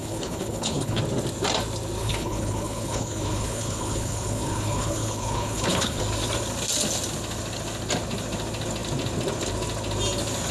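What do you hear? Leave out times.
Diesel engines of a JCB 3DX backhoe loader and a tractor running steadily, with a sharp knock now and then as soil and stones from the bucket land in the steel tractor trolley.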